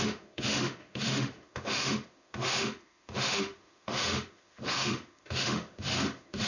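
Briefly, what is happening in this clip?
Hand file rasping a block of wood clamped in a bench vise.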